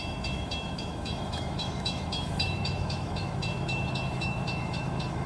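Railroad grade-crossing bell dinging evenly, about four strokes a second, over the low rumble of an approaching train that grows slowly louder.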